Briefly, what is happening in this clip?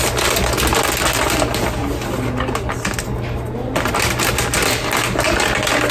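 Crinkling and rustling of a plastic shredded-cheese bag as cheese is shaken out of it, in bursts of small crackles with quieter spells between.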